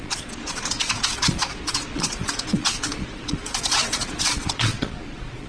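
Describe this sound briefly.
A 3x3 speedcube being turned rapidly during a speedsolve, giving a fast, irregular run of plastic clicks and clacks.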